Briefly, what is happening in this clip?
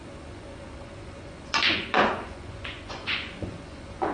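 Snooker balls being played: a sharp knock of the cue on the cue ball, followed at once by the cue ball clicking into an object ball.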